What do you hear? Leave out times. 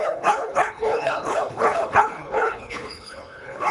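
Several dogs barking, long stretches of rapid, repeated barks broken by a few short lulls.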